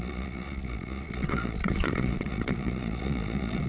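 Steady rush of airflow and engine noise in an Airbus A330-200 cockpit, low over the runway in the landing flare, with two short sharp sounds close together about two seconds in.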